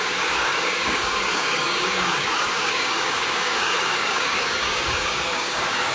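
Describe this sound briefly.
Small handheld electric hair dryer running steadily, blowing on a freshly bathed dog.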